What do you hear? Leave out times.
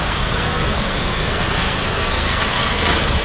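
City street noise: a steady low rumble of road traffic.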